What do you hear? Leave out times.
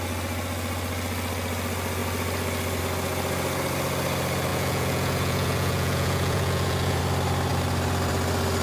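Large diesel engine running just after a cold start, a steady deep running note.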